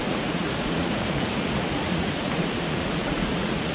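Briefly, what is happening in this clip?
Steady rushing outdoor noise, even and unbroken.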